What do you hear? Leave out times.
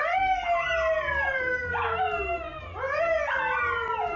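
A man howling like a dog.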